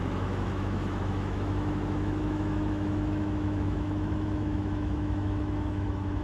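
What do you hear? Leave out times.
Kubota M6040SU tractor's four-cylinder diesel engine running steadily under load as it pulls a disc plough through wet paddy mud.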